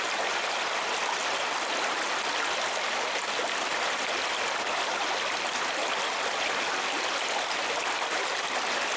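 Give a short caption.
Open stream water running steadily, an even rushing with no breaks.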